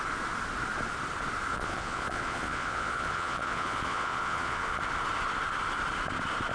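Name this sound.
bicycle bell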